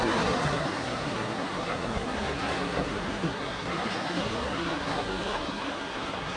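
Sea surf washing against the rocks below, a steady rushing wash of waves, with some wind on the microphone.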